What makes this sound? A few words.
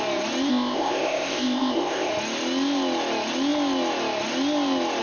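car engine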